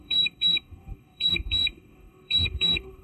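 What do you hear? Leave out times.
A drone's remote controller sounds its return-to-home warning.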